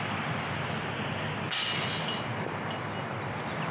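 Steady outdoor background noise, with one short, sharp sound about one and a half seconds in.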